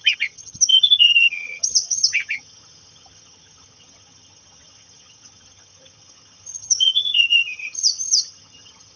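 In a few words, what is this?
flycatcher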